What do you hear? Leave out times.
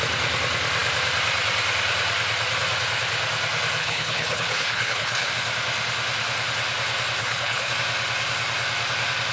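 2017 Yamaha V-Max's 1,679 cc V4 engine idling steadily, just after being started.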